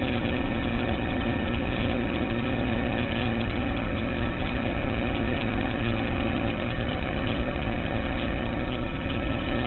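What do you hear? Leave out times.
ATV engine running steadily while riding along a snowy road.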